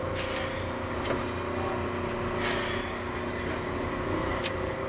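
Running sound of a Keihan 600 series electric train car under way, heard from inside the car: a steady rumble with a humming motor and gear tone, a few sharp clicks and two short hisses.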